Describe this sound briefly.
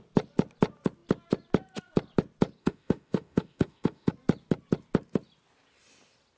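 Large kitchen knife chopping onion on a wooden cutting board.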